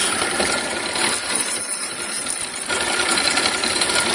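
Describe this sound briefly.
Spinning reel working against a hooked fish on a bent light jigging rod: a continuous mechanical run of reel cranking and drag.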